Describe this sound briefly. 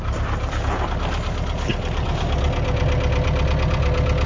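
VW T25 van's water-cooled petrol engine idling steadily, just brought back to running after standing for 20 years.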